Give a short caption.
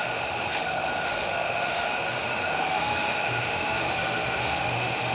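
Steady whirring drone of bakery machinery, a low hum with a few steady higher tones over an even rushing noise, unchanging throughout.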